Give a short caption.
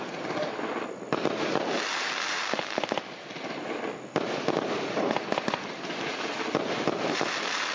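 Lesli Silver King Connect fireworks cake, a 144-shot 25 mm battery, firing continuously. Rapid launches and bursts overlap in a dense stream with no pause.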